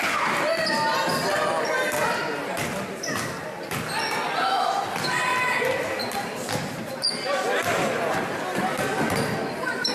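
Indoor basketball game: a ball bouncing on a hardwood gym floor, amid indistinct shouts and chatter from players and spectators, with short high squeaks and the echo of a large gym.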